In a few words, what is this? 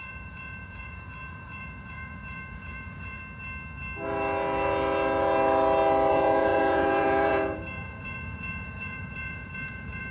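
train horn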